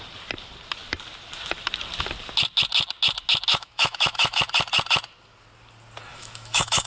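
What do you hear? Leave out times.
Airsoft guns firing: scattered single shots.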